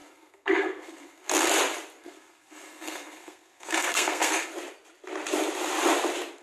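Plastic wrapping on a cardboard box being cut open and pulled off, crinkling and rustling in irregular bursts, with one loud crackle about one and a half seconds in.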